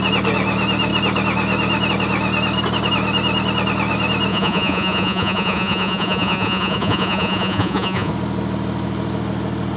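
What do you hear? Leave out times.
Jeep engine running steadily during a tow-strap recovery in mud.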